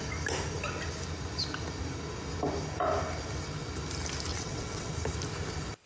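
Olive oil poured from a bottle into a nonstick frying pan: mostly quiet, with a few faint drips and light taps, the loudest about three seconds in.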